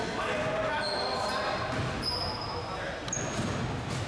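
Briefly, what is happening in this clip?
Basketball dribbled on a hardwood gym floor, repeated bounces echoing in the hall, with short sneaker squeaks and players and coaches shouting.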